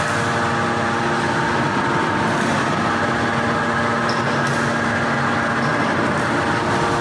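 A 500-ton hydraulic metal baler's power unit running: a steady machine hum with several held tones, no pressing impacts.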